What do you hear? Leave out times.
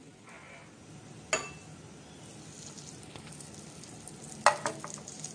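Butter melting and sizzling softly in a hot non-stick frying pan.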